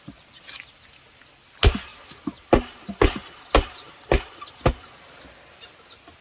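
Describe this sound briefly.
Chickens clucking, with scattered sharp knocks of flat stone slabs being set into a mud path.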